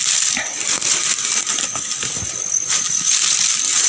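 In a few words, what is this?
handling noise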